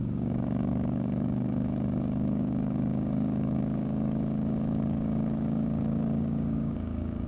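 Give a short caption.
Triumph Scrambler 1200 XC's parallel-twin engine and exhaust running steadily under way.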